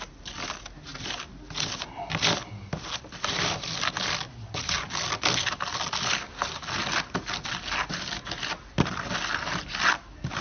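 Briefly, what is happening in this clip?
Grout being scraped and pressed into the joints of a ceramic mosaic with a hand tool.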